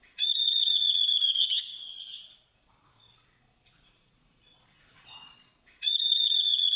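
Caged tepus babbler calling twice. Each call is a rapid pulsed trill of about a second and a half on one high, slightly falling note, with the two calls about five and a half seconds apart.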